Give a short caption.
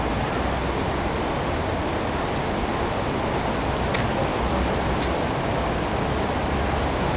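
Heavy rain pouring down in a steady hiss during a thunderstorm downpour, with a couple of faint ticks of drops.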